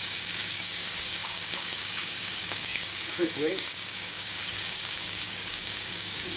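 Fillet steaks searing in butter on a glowing-hot griddle pan, giving a steady sizzle.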